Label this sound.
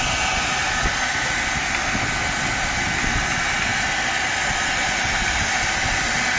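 heat gun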